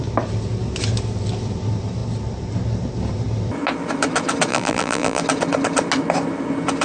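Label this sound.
knife chopping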